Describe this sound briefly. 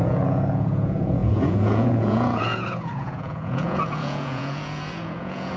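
Dodge Challenger's engine at high revs as it launches hard with its tires spinning and squealing.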